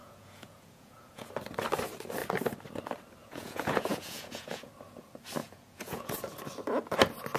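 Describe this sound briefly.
Cardboard packaging handled and opened by hand: irregular bursts of crinkling, scraping and tearing.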